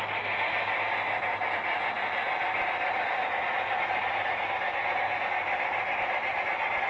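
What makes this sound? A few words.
model locomotive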